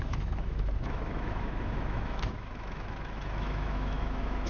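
Fire engine running with a steady low rumble, with a few sharp clicks and a sudden hiss near the end.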